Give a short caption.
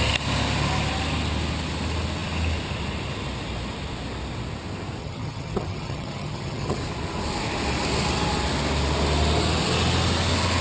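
Busy city street traffic at an intersection.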